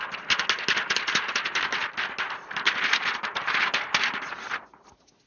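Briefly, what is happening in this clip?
Printed DTF transfer film being flexed and shaken in a plastic tub to spread and knock off its adhesive powder.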